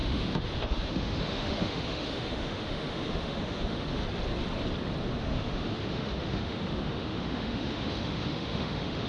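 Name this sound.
river rapids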